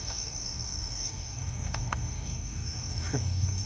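Night insects trilling steadily at a high pitch, over a low steady rumble, with a few faint clicks.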